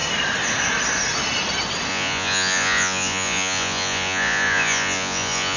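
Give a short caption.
Birds chirping over a steady hiss.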